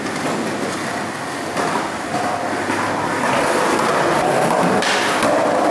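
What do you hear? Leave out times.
Skateboard wheels rolling on concrete.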